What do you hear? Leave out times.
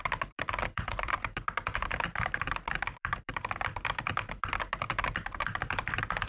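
Typing on a Redragon K668 full-size mechanical keyboard with lubed switches and stabilizers and thick PBT XDA-profile keycaps: a continuous run of rapid keystrokes.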